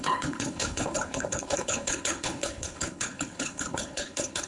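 Fork beating eggs in a ceramic bowl, clicking rapidly and evenly against the bowl at about five or six strokes a second.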